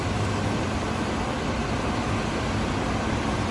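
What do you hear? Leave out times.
Electric arc welding on metal: the arc crackles and hisses steadily.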